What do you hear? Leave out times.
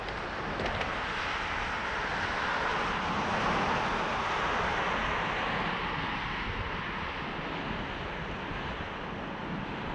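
Wind noise on the microphone of a moving bicycle: a steady rushing that swells and eases a couple of times.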